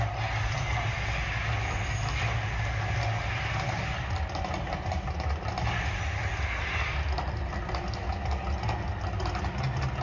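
The Mirage volcano show erupting: a loud, deep, continuous rumble with a rushing hiss over it.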